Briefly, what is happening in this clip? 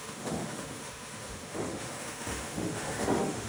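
Water rushing and splashing as a load of large live fish is tipped out and slides down a metal chute into a lake.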